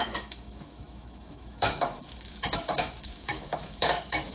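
Ginger slices and garlic cloves sizzling lightly in hot oil in a wok. From about one and a half seconds in, a spatula scrapes and taps against the pan again and again as they are stirred.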